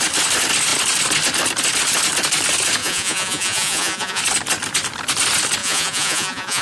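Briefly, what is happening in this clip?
Dense, rapid clatter of computer keyboard keys, many typists at once as in a typing exam centre, going on without a break apart from a couple of brief small dips.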